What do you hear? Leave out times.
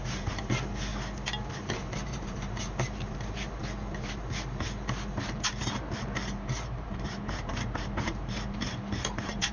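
Metal spatulas scraping and tapping on the frozen steel plate of a rolled ice cream machine as a thin layer of ice cream is spread, scored into strips and rolled, over a steady low hum.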